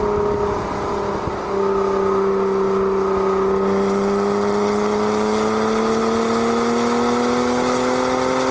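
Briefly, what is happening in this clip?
A 2012 Porsche Cayman S's 3.4-litre flat-six on track, heard from inside the cabin.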